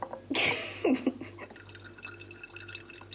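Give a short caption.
Orange juice squirting and dripping into a tall drinking glass as an orange half is squeezed by hand.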